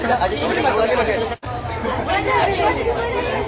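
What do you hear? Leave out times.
Chatter of many people talking at once in a crowded room, voices overlapping without any single speaker standing out.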